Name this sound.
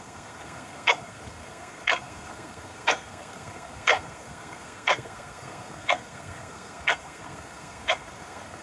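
clock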